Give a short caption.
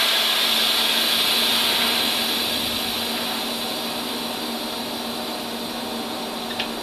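TIG welding arc tacking a steel ring. After a low hum.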